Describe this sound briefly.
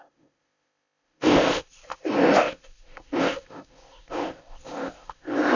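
Sloth bears roaring.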